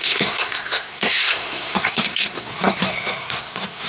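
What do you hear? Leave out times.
Blue painter's tape being peeled off a laminated cabinet door, a ripping hiss that comes in bursts.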